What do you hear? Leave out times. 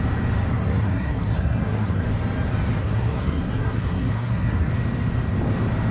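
A ferry boat's engines running steadily under way, heard on board as an even low rumble with a faint, steady high whine over it.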